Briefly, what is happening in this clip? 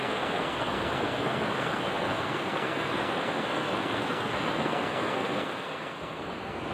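Shallow rocky river rushing through whitewater rapids.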